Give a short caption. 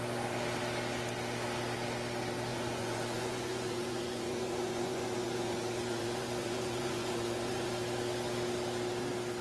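Gas furnace starting on a call for heat: the draft inducer motor hums steadily while the hot surface igniter heats.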